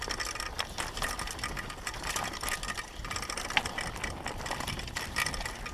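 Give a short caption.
Downhill mountain bike ridden fast over rocky, loose dirt, heard from a helmet camera: continuous rattling and clicking from the bike and its tyres on the rocks, over a low wind rumble on the microphone.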